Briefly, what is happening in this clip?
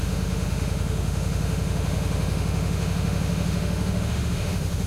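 Yamaha V Star 1300's V-twin engine running at low speed as the motorcycle rolls slowly along.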